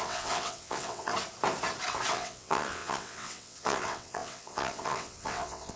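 A spatula stirring and scraping spices in oil around a non-stick wok: a dozen or so irregular scraping strokes against the pan.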